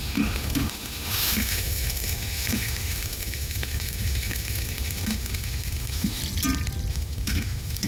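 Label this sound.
frying food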